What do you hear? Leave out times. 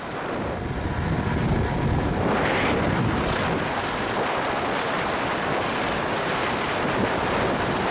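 Steady rushing wind and road noise of a moving car.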